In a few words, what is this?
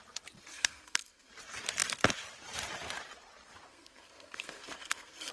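rooster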